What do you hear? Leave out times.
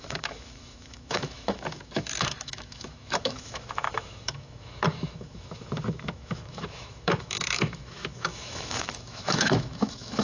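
Irregular clicks, clunks and rattles of hand tools and plastic engine-bay trim being worked loose, as the cowl cover is taken off a BMW N54 engine bay. A steady low hum runs underneath.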